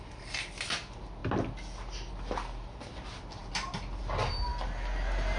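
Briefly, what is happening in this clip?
A few sharp clicks and knocks of tools and parts being handled on a workbench.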